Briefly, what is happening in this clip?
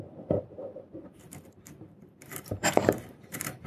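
Scattered small clicks, taps and scrapes of hand work on a soldered circuit-board assembly: a soldering iron and solder wire touching the joints and the boards being shifted and turned.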